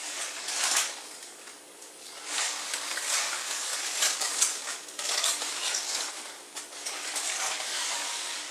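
Aluminium foil crinkling and rustling in bursts as a foil wrap is pulled open and peeled back off a cooked roast: a short burst about half a second in, a long stretch through the middle, and another near the end.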